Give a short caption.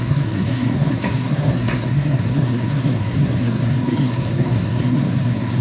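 Kitchen tap running steadily into the sink while lettuce is rinsed, an even rushing sound.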